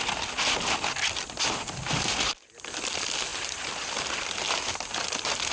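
Fresh green palm fronds rustling and crackling as they are pulled, bent and tucked into a hand-woven basket, with a brief break about two and a half seconds in.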